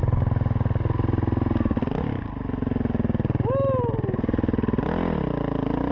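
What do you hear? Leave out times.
Yamaha WR450F supermoto's single-cylinder four-stroke engine revving up and down repeatedly as the rider works the throttle through wheelies. Later it holds one long, steady climb in revs.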